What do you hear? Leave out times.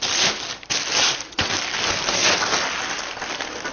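Cardboard and plastic packing material rustling and crinkling almost without a break as parts are pulled out of a shipping box, with irregular louder bursts.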